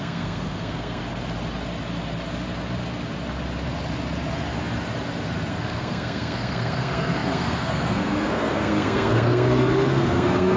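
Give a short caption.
Car engine running with road and tyre noise, heard from inside a moving car, steady for most of the time.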